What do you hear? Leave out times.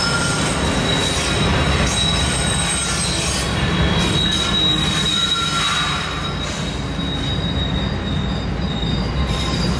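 Diesel freight locomotive's air horn sounding a chord.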